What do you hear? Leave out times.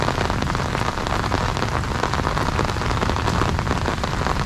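Steady rain falling on an umbrella held overhead and on a wet paved road: a dense, even hiss thick with tiny drop ticks.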